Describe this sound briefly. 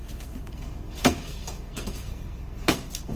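A shipping box being opened and unpacked: about six sharp knocks and taps of the box and its contents being handled.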